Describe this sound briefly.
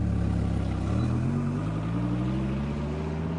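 A few light clicks.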